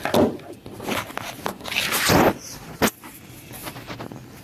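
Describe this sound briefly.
Handling noise: a string of knocks, scrapes and rubs.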